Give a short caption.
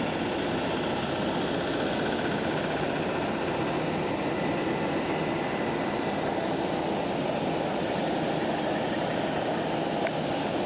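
Jet airliner noise on the apron: a steady, loud rush with a faint high whine running through the first two-thirds.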